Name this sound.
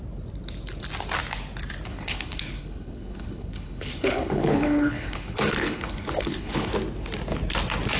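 plastic wrapper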